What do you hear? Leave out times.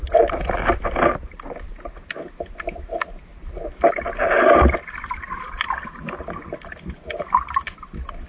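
Water recorded underwater in shallow sea.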